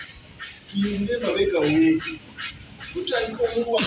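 A man's voice speaking in two short phrases, the first about a second in and the second near the end, with a quiet pause at the start.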